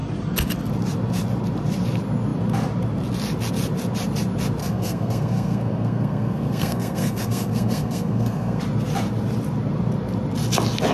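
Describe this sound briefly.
Kitchen knife dicing vegetables on a cutting board: a run of quick, light taps.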